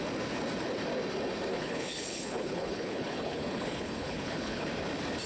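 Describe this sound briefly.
Freight cars (tank cars and covered hoppers) rolling past close by: a steady loud rumble of steel wheels on rail, with intermittent high-pitched wheel squeal and clacks as the wheels cross rail joints.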